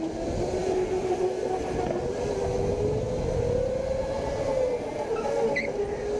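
Electric go-kart's motor whining at full throttle over tyre and track rumble. Its pitch starts low, climbs steadily as the kart gathers speed, dips briefly about four and a half seconds in, then holds.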